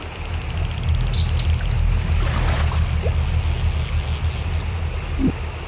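Outdoor river ambience: steady rushing water with a low rumble, and a few brief bird chirps.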